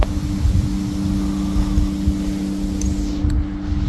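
Wind buffeting the microphone as an uneven low rumble, under a faint steady hum, with a single click just after the start.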